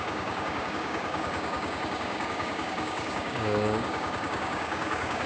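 An engine idling steadily, with a brief short vocal sound from a man about three and a half seconds in.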